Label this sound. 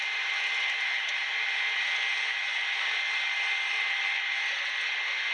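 drill press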